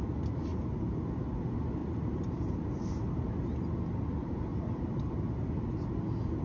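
Steady cabin noise inside a Boeing 737 MAX 8 in flight: the even, deep rush of airflow and engines heard from a seat in the cabin, with a faint steady hum above it.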